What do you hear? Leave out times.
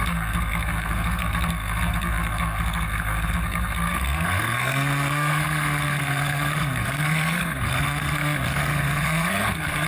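HPI Baja 5B radio-controlled buggy's small two-stroke petrol engine, heard up close from a camera on the car.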